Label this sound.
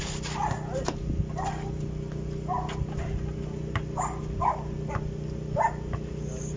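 dog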